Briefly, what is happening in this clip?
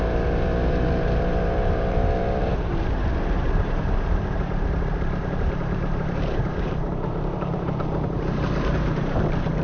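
Motorcycle engine running while riding. It holds a steady pitch for stretches.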